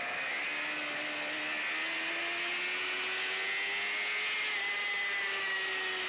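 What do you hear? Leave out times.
Racing sportbike engine at high revs.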